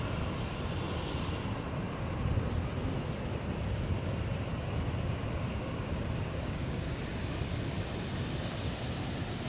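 A waterfall's water rushing over rocks: a steady, even noise with a deep low rumble and no breaks.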